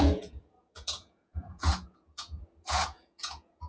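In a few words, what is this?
power tool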